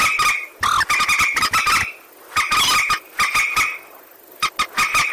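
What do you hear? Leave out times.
Lure-call recording of a mandar (rail) calling.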